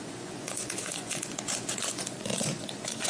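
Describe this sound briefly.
A shiny-wrapped trading card pack torn open by hand.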